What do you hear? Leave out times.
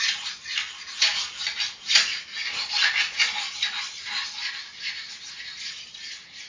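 Flat abrasive stone rubbed back and forth along the underside of a steel linear guide rail: a gritty, scratchy rasping in many irregular strokes, the rough sound that marks high spots and burrs still on the rail.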